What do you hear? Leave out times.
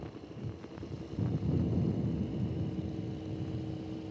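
Motorcycle engine running at low road speed with wind noise on the helmet-mounted microphone.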